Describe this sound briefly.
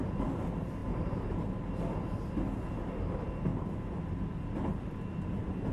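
JR Kyushu 817-series electric train (KuMoHa 817-1009) running at a steady speed, with a steady loud rumble and occasional rail-joint clicks.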